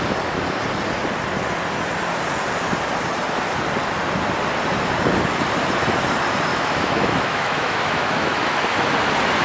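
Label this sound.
ambient noise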